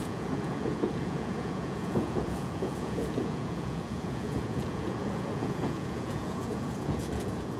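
Running noise heard inside a KiHa 58 diesel railcar travelling along the line: a steady rumble from the car and its wheels, with occasional clacks as the wheels cross rail joints.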